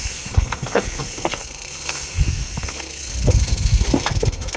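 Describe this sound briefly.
A gravel bike being wheeled over rough ground and handled, its rear freewheel ticking, with irregular rattles and knocks from the bike, under a steady high hiss.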